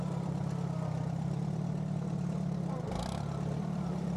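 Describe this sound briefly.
Allis-Chalmers B tractor's four-cylinder engine running steadily as the tractor drives.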